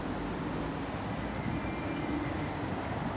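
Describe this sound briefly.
City street ambience: a steady wash of road traffic noise with passing vehicles and people's voices mixed in.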